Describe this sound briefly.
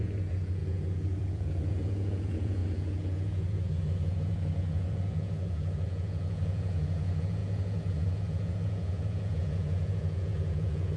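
Turbocharged 347 stroker small-block Ford V8 idling steadily with no revving, heard through its custom stainless steel turbo exhaust.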